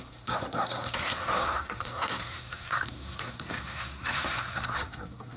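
Paper sticker sheets being handled: faint rustling and light scraping, with a few small ticks, the sharpest about three seconds in.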